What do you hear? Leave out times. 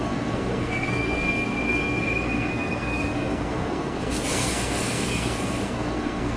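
Hankyu Kobe Line electric train running on the rails, heard from inside the front car, with a steady rumble of wheels on track.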